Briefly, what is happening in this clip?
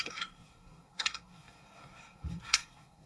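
Irregular light metallic clicks and clinks of tools on the clutch arm's adjusting nut and locknut at a classic Mini's clutch housing, as the nuts are turned and locked up.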